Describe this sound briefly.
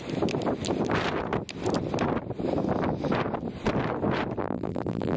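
Gusting blizzard wind buffeting the microphone, rising and falling in sharp gusts.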